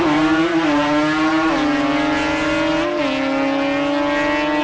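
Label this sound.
ATV engine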